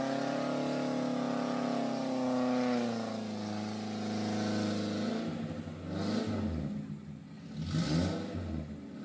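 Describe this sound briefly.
Suzuki Jimny off-road engine revving hard in a low gear as it pushes through deep mud, the revs rising and falling constantly.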